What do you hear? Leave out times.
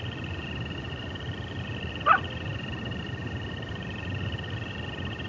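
A steady, high, warbling chorus of calling animals over a low rumble.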